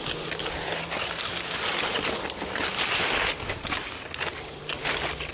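Pruning shears snipping guava branches, with leaves and twigs rustling as they are pulled away. Several sharp clicks, and a louder burst of rustling about two and a half seconds in.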